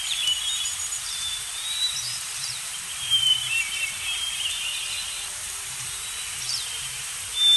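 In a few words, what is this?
birds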